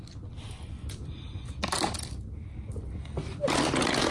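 Hard plastic Play-Doh tubs, lids and moulding tools clattering together in a plastic storage bin as a child's hand rummages through them: a short rattle about two seconds in, then a longer, busier clatter near the end.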